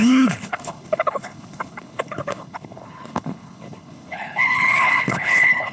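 Serama bantam chickens calling: two short arching clucks right at the start and scattered short notes, then a rooster crowing for about a second and a half in the second half. A sharp knock comes near the end.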